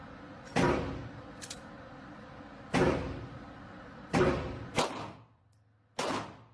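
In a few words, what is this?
pistol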